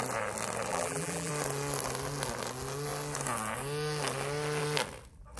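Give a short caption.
Battery-powered string trimmer running, its electric motor and spinning line whining steadily as it cuts grass along the edge.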